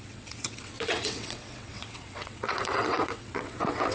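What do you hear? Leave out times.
Thin plastic toy wrapper crinkling and tearing as it is opened, with light clicks of small plastic doll pieces being handled.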